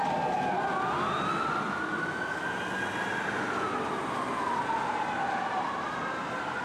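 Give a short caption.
Siren of a responding fire engine and rescue ambulance in a slow wail.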